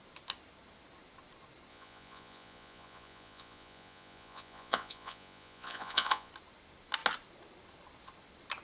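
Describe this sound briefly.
Sporadic small clicks and taps of a screwdriver working the screws of a plastic terminal block as mains cable wires are fastened into it, with a quick cluster of clicks late on.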